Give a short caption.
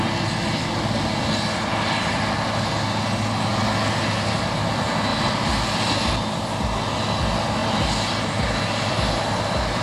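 Claas Lexion 630 combine harvester running steadily while harvesting wheat.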